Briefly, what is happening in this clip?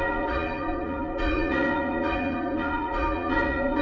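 Two church bells swung and rung by hand with ropes.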